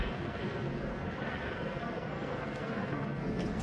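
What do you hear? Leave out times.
Helicopter overhead.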